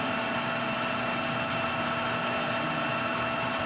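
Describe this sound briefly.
Metal lathe running steadily, its motor and gears giving a whine of several steady tones.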